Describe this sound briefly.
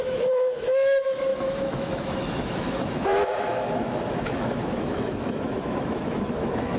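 Five-chime steam whistle (a VR 5 chime) on a narrow-gauge steam locomotive sounded over the steady noise of the running train.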